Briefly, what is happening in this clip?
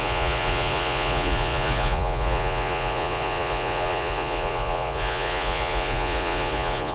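Huina RC excavator's small electric motors whining as the boom, arm and bucket work.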